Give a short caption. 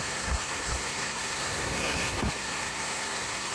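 Homemade belt sander driven by a salvaged water-pump motor, running steadily with a hissing noise.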